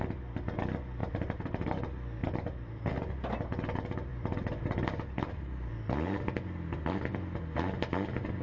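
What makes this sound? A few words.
rally car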